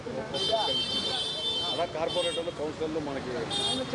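A vehicle horn sounding a high, steady note for about a second and a half, starting about half a second in, then twice more briefly, once mid-way and once near the end, over men talking close by.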